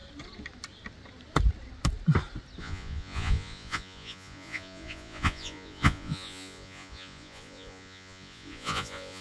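Scattered knocks and clatters, several in the first half and a few more near the end, with faint animal calls in between.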